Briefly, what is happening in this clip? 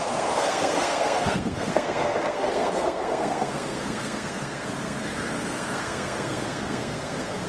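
Vintage electric tram running on its track.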